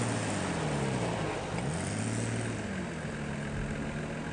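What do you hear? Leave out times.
Off-road 4x4's engine revving up and down again and again as it works in deep mud.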